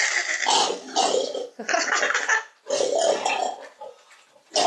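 Domestic pig grunting: four grunting calls, the first the longest and the last a short one.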